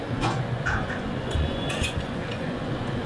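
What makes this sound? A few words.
cooking utensils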